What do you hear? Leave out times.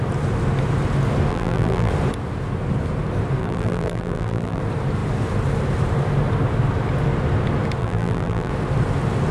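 Steady drone of the cruise ship Enchantment of the Seas' engines and machinery under way, with a constant rush of wind and water. A low hum holds steady, with a fainter, higher tone above it.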